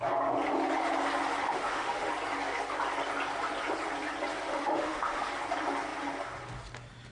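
A toilet flushing: a sudden rush of water starts about a third of half a second in, then slowly fades away over some seven seconds.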